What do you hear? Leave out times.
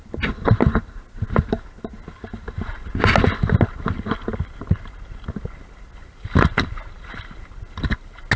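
Water rushing and splashing against a small sailboat's hull as it sails, in irregular slaps and surges.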